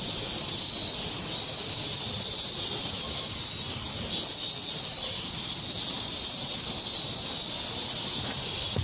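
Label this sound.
insects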